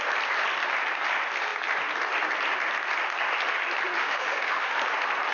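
An audience applauding, a dense, steady patter of many hands clapping at once.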